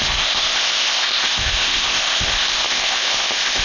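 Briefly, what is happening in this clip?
Grated carrot and onion sizzling in oil in a frying pan, stirred with a wooden spatula that gives soft knocks.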